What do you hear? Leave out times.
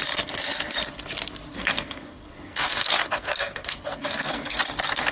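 Plastic slotted miniature bases clicking and clattering against one another and onto a cutting mat as they are tipped out of a plastic bag and spread out by hand.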